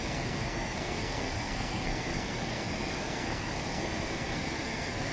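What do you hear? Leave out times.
Small creek waterfall spilling over a low rock ledge into a pool: a steady rushing of falling water.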